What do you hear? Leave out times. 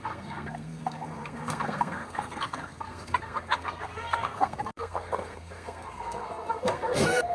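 Flock of chickens clucking, many short calls overlapping.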